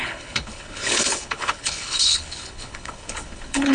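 A folded sheet of paper being handled and its crease pressed flat by hand on a wooden table: a few short rustles and scrapes, the sharpest about two seconds in.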